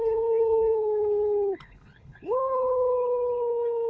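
Predator call sounding two long, steady, howl-like notes, each sagging slightly in pitch, with a short break between them. The howl is blown to stop an approaching coyote and hold it still for the shot.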